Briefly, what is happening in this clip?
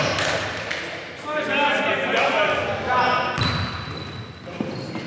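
Live men's basketball game in a gym: the ball bouncing on the hardwood court amid players' shouts and calls, echoing in the hall.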